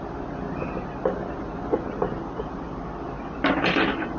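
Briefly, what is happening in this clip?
Low steady background with a few faint clicks.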